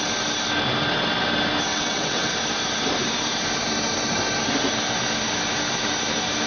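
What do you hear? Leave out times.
CNC lathe running while machining a metal part: a steady machine whine, with several steady high tones over an even hiss.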